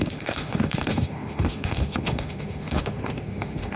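Thin clear plastic protective film being peeled off a new smartphone and handled, crinkling and crackling irregularly.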